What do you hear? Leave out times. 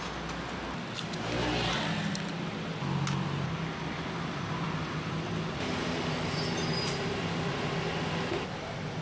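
Roadside street-food stall ambience: road traffic passing, background voices, and a few sharp knocks and clinks of kitchen utensils scattered through it.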